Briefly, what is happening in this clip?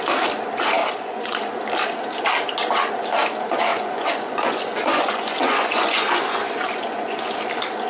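A plastic slotted spoon stirring shell pasta and shredded cheese in a metal pot, with wet stirring noises and irregular scrapes and knocks against the pot.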